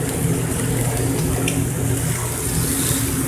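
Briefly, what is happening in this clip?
Chicken wings sizzling on a commercial char-grill: a steady hiss over a constant low machine hum.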